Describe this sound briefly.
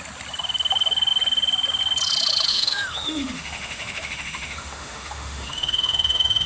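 A shallow stream running over rocks, with repeated high-pitched animal calls over it.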